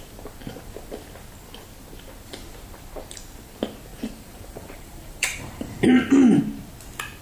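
Close-up mouth sounds of a person eating fufu and okra soup by hand: scattered soft wet smacks and clicks of lips and tongue while swallowing. About five and a half seconds in comes the loudest sound, a short throaty vocal noise from the eater.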